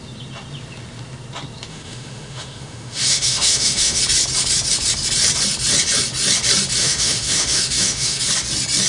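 Yanagiba blade rubbed back and forth on a natural blue whetstone (aoto): a steady run of quick strokes, about four a second. It starts about three seconds in and stops abruptly near the end, with only a few faint ticks before it.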